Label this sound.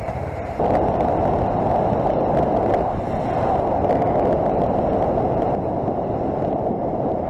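wind noise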